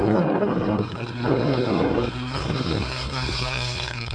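Wind buffeting the microphone, and, as the gusts ease about two seconds in, the high, wavering whine of a 26cc Zenoah two-stroke gasoline engine driving a 1/8-scale RC hydroplane boat on the water.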